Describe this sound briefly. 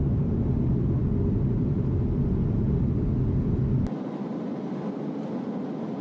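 Steady rushing cabin noise of a flying RAF Voyager tanker aircraft, its jet engines and airflow heard from inside.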